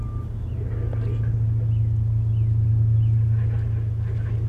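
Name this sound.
drill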